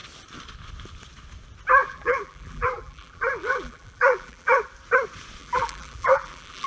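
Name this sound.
dog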